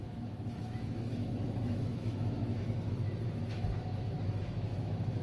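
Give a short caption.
Steady electrical hum of a refrigerated drinks cooler's fan and compressor, with a few short light clicks scattered through it.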